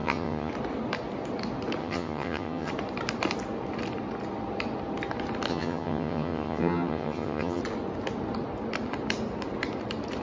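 Crunchy candied sweet potato sticks (imo kenpi) being chewed, with the plastic snack bag crinkling in the hand: scattered sharp clicks and crackles over a low room hiss. A short, falling hum of the voice comes a little past halfway.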